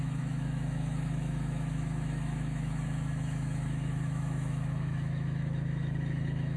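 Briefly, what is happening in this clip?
Swing-blade sawmill's engine running steadily at a constant speed during a cut.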